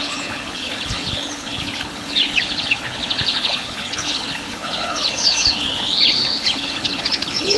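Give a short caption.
Wild songbirds chirping and singing.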